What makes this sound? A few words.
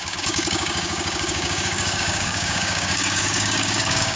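utility vehicle engine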